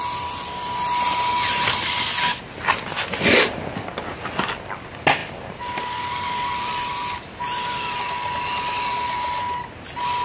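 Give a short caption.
Electric motor and gearbox of a mini RC crawler driving, a thin steady whine that cuts in and out several times with the throttle, over a rustling scrape of tyres on cloth.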